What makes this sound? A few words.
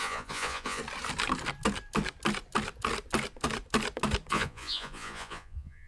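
tapping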